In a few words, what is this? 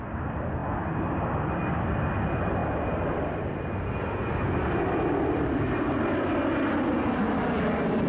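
jet engine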